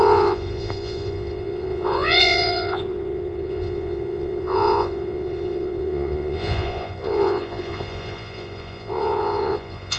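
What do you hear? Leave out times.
White Munchkin cat meowing for attention.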